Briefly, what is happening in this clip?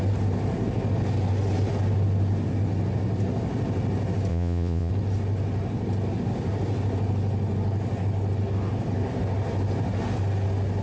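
Steady running noise of a passenger train coach at speed, heard from inside the coach: wheels rumbling on the rails under a strong low drone.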